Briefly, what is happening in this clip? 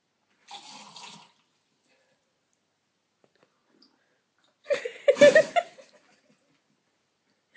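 A person with her face in a bowl of water making wet slurping, bubbling and throaty noises in three short bursts.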